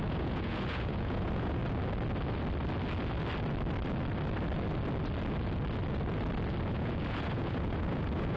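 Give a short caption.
Loud, steady rushing noise on the audio channel of a Bixler 2 FPV plane's analog video link in flight.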